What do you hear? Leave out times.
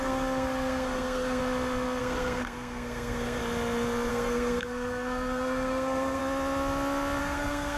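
Yamaha FZR250R's 250 cc inline-four engine held at high revs while riding uphill, a steady high-pitched wail over rushing wind.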